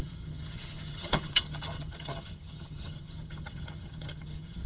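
Steady low hum of a gondola cable car cabin travelling along its cable, heard from inside the cabin, with a couple of short sharp clicks about one and a half seconds in.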